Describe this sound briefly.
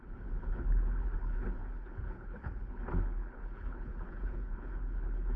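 Water rushing and splashing along an outrigger canoe's hull as it rides a wave, with scattered sharper splashes and heavy wind rumble on the microphone.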